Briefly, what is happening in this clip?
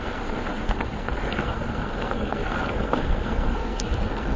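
Mountain bike riding over a rough trail.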